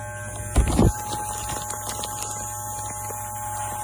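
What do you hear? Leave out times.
Electric hair clippers running with a steady hum as they cut through hair.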